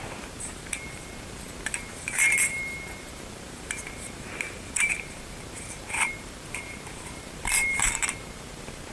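Light clicks and clinks of heat-gun parts being picked up and handled: the plastic housing pieces, the metal nozzle tube and the ceramic heating-element core. A few of the knocks leave a brief metallic ring, the loudest about two and a half seconds in and again near the end.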